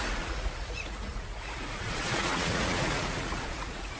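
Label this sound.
ocean waves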